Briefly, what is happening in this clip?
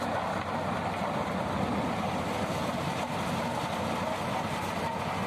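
A tractor-powered maize thresher running steadily under load, driven by a Swaraj 744 FE tractor's three-cylinder diesel engine, with shelled corn pouring from the chute. The noise is loud and even, with no let-up.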